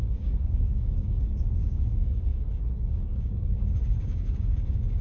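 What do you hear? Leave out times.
Stick charcoal scratching and rubbing on drawing paper in a few short spells, over a steady low rumble.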